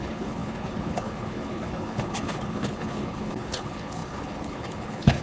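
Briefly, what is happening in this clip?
Scattered small metallic clicks and taps of a screwdriver and screws working on a thin aluminium project box.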